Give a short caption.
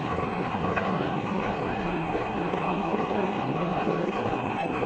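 O27-gauge model train running on three-rail track: a steady motor hum over rolling wheel noise, with a few faint clicks.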